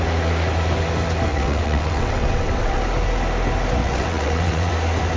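Waterfall's rushing water: a loud, steady hiss of falling water, with a low rumble underneath that swells and fades.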